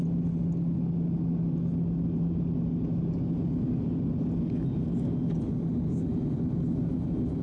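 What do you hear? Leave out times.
Steady airliner cabin noise on the approach.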